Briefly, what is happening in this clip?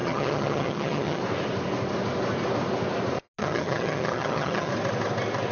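Stationary engines running with a rapid, even mechanical clatter.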